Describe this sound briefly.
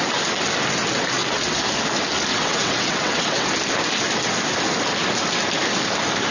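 Steady rain falling, a continuous hiss of drops pattering on surfaces.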